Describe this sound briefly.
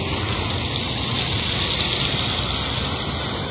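Electric Heuliez GX 337 bus driving away: an even, engineless hiss of tyres and running gear that slowly fades.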